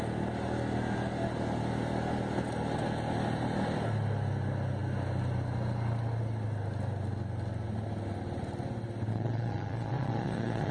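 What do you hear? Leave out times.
Off-road vehicle engine running at a steady trail speed over a dirt track, with rumbling tyre and chassis noise.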